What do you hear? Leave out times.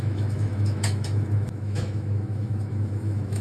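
Steady low machine hum of running kitchen equipment.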